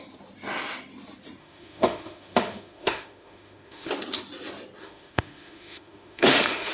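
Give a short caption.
Scattered clicks, taps and rustles of hands unplugging wire connectors from an LED TV's combo board and moving the cables over the TV's sheet-metal back panel.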